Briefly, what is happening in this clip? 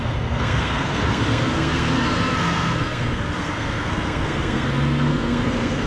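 A Kenworth long-hood conventional semi-truck pulling a dry-van trailer drives slowly past with its diesel engine running. The engine pitch shifts in steps as the truck goes by, over steady road and traffic noise.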